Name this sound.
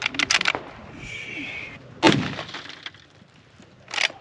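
rifle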